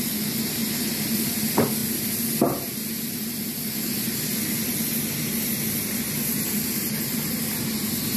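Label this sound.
sawmill machinery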